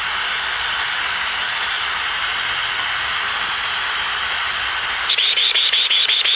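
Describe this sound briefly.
Static hiss from a small AM/FM radio wired to a satellite LNB as a homemade metal detector.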